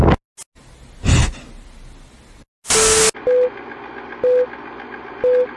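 Wind buffeting the microphone cuts off, then a short whoosh, a brief burst of static, and three short beeps a second apart from a film-leader countdown.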